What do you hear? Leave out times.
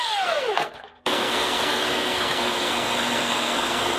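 A sliding miter saw motor spins up to a steady high whine while trimming a deck board.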